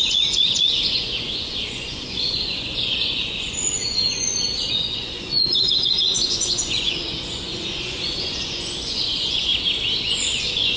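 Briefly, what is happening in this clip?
Small birds chirping and trilling.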